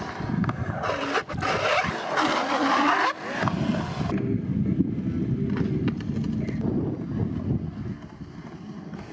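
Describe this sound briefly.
Skateboard wheels rolling on concrete.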